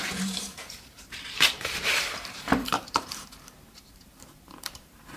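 Paper and cardboard collage pieces being handled: faint rustling and crinkling with a few soft clicks and knocks.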